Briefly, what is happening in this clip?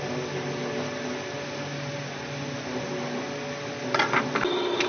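Steady low mechanical hum with a few light taps in a woodworking shop.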